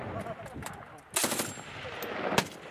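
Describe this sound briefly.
Machine-gun fire over a rushing background noise.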